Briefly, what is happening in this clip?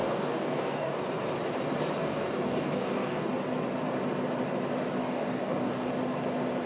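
NABI 416.15 transit bus with a Caterpillar C-13 ACERT diesel and ZF Ecomat 6-speed automatic running steadily at speed, with road noise and rattles.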